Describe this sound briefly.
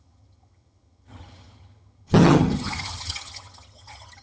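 A Glock pistol shot fired underwater.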